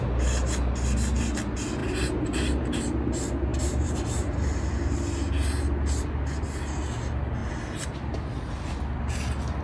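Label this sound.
pencil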